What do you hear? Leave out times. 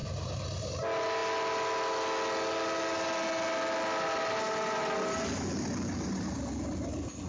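Freight cars rolling past with steady wheel rumble and clatter on the rails.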